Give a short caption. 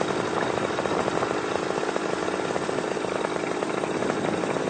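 Backpack paramotor engine and propeller running steadily in flight, a dense whine of engine tones.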